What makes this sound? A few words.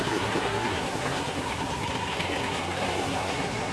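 excavator engine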